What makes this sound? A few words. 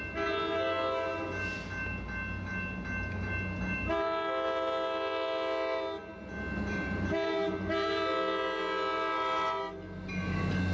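train horn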